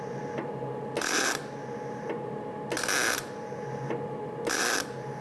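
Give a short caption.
MIG welder stitch welding thin sheet steel.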